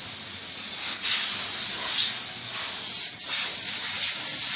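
Pneumatic paint spray gun hissing steadily as compressed air is let through it, with two brief breaks, about a second in and past three seconds in.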